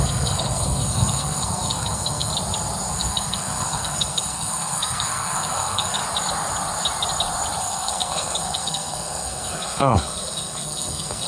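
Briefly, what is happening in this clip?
Steady chorus of trilling insects, a continuous high pulsing trill, with a low rumble under it.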